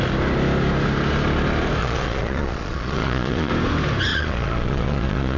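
Motorcycle engine running under way, its note dipping briefly about halfway through before picking up again, over steady road and wind noise. A short high-pitched tone sounds briefly past the middle.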